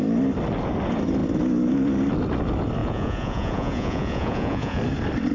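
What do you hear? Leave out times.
Dirt bike engine ridden along a trail, its pitch rising and falling continually as the throttle is opened and rolled off.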